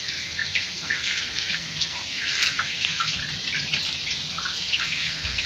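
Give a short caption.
Light, gentle rain: a faint, irregular patter of raindrops dripping and ticking.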